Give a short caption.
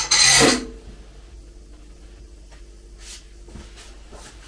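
Dishes being handled at a kitchen counter: a thump, a few light knocks.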